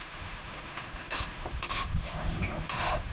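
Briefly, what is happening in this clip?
Metal spatula scraping and clanking against a metal wok as vegetables and shrimp are stir-fried, over a steady sizzle.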